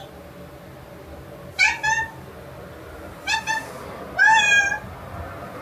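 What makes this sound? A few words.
cat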